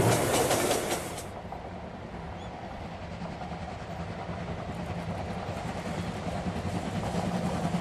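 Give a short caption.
Steam-hauled train led by the C57 180 passing by, its wheels clattering rhythmically over the rail joints.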